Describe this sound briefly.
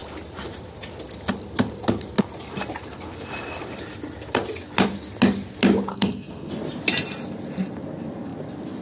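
Bricklaying into wet cement mortar: a steel trowel scraping and tapping, with bricks knocked and set into place. The taps and knocks come in quick clusters separated by quieter stretches.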